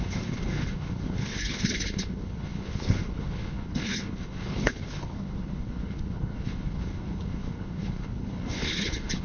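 Hands and jacket sleeves brushing and rustling during sign language, in several short bursts, with a few sharp taps near the end, over a steady low hum.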